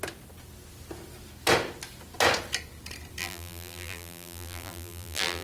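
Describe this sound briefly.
Handling noise as the generator unit of a Concept2 Model D rowing machine is pulled from its housing and its wire is drawn out through the monitor arm: a handful of scattered sharp clicks and knocks of hard plastic with soft rustling between them.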